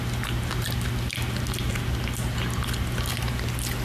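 A Shih Tzu chewing a treat: faint, irregular small crunches, the loudest about one and a half seconds in.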